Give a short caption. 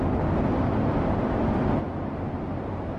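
Plastic rubbish bags full of waste rustling and crinkling as they are carried.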